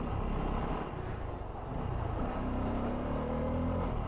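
Motorcycle engine and wind noise while riding, the engine note rising a little past halfway as it speeds up. Near the end the sound cuts out for about half a second, broken by a brief blip.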